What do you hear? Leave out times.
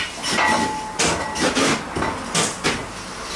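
Steel Acrow props clanking and clinking as they are carried, lifted and adjusted: repeated metal-on-metal knocks and rattles, with brief ringing at times.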